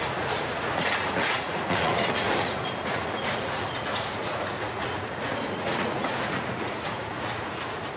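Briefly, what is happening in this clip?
Intermodal freight cars rolling past: a steady rumble of steel wheels on rail, with rapid clicking as the wheels pass over the rail joints.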